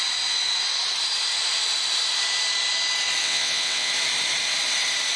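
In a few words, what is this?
electric drill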